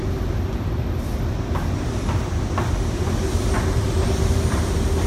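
Typhoon wind and rough, breaking sea: a steady, loud, low rumble with a few faint clicks.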